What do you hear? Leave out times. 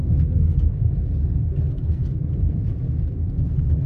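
Steady low rumble of a vehicle in motion, with faint scattered clicks and rattles.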